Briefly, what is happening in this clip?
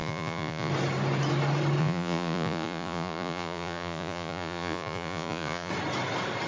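A gear hobbing machine cutting teeth into the rim of a large steel gear.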